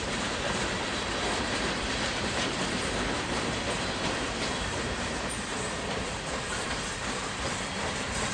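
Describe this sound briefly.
Freight train's boxcars and tank cars rolling past.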